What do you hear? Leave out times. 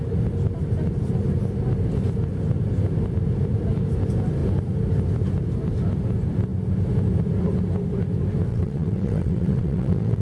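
Cabin noise inside an Airbus A319 airliner on approach: a steady low rumble of the engines and the airflow past the fuselage, with a steady droning tone over it.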